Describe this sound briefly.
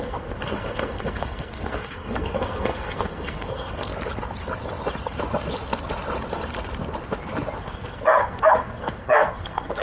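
A dog barking.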